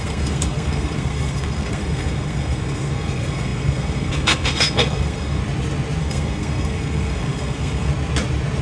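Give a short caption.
Spring-roll-wrapper parcel shallow-frying in oil in a frying pan: a steady sizzle with scattered small pops and crackles, over a low steady hum.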